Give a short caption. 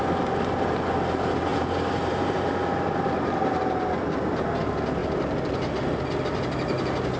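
Car engine pulling up a steep road in a low gear, heard from inside the cabin.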